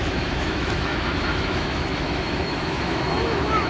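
CSX coal train's hopper cars rolling away along the track, a steady low rumble.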